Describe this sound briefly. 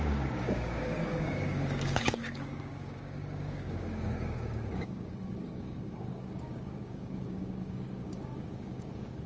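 Car engine running, its pitch shifting as the car moves.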